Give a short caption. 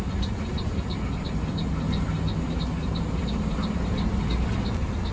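Intercity bus under way, heard from inside the driver's cab: a steady low engine and road drone.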